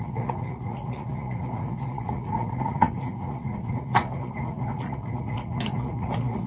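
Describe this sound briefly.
Scattered light clicks and taps of a meal being eaten: a spoon and fingers against plates and bowls, over a steady low hum.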